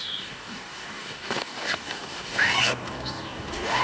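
The zip of a Head Speed tennis racquet bag being pulled in a few short runs, the longest and loudest about three seconds in.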